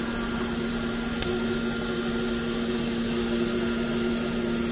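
TIG welding a 321 stainless steel exhaust manifold's runners to its flange: a steady hiss with a low hum from the welding set, and one faint tick about one and a half seconds in.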